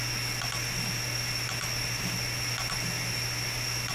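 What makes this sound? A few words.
computer mouse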